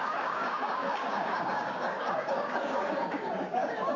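Audience laughing and chuckling, many voices at once, at a steady level.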